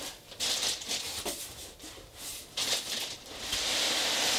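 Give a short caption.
Foam packing sheets and cardboard being handled in a shipping box: scattered scrapes, rustles and knocks.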